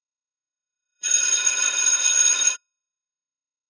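A bell-like ringing signal, loud and steady, lasting about a second and a half and cutting off sharply. It is the workout timer's cue marking the change to the next exercise.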